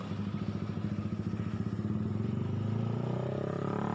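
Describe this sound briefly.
Motorcycle engine running while riding along a busy street, with wind and traffic noise.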